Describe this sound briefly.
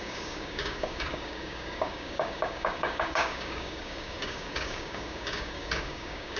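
A utensil clinking against a cooking pot.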